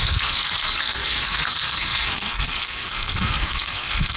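Oil sizzling and crackling under marinated fish slices shallow-frying on an iron tawa, a steady hiss with small pops throughout.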